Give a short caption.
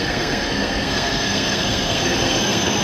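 E7 series Shinkansen train running into the platform and slowing to a stop.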